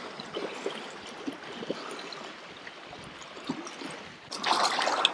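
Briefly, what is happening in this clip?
Seawater trickling and washing among shoreline rocks.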